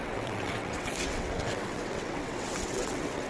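Light rustling and a few sharp clicks over steady outdoor background noise, as of a person moving through forest undergrowth.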